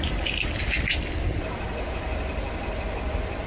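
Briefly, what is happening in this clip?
A low steady rumble with a handful of sharp cracks and snaps.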